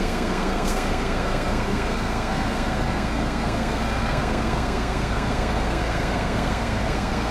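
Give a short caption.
Diesel bus engine idling steadily: an even low rumble with a constant hum and no rise or fall in pitch.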